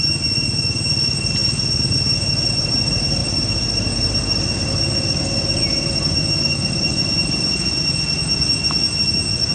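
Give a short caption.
A steady high-pitched whine holding two pitches, one about an octave above the other, over a low rumbling hiss.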